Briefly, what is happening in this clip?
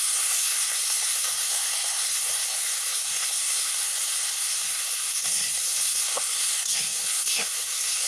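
Chopped brinjal and potato frying in oil in a metal karai, a steady sizzle.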